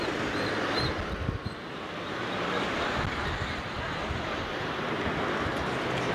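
Busy city street traffic: cars and a bus passing close by, with wind buffeting the microphone.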